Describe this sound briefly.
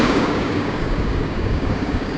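A PKP Intercity passenger train hauled by an EP07 electric locomotive runs past along the platform.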